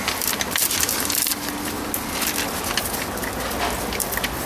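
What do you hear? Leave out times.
Nylon play-tent fabric rustling and crinkling against the handheld camera.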